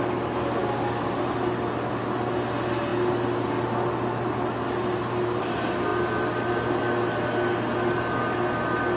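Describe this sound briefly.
Steady engine drone.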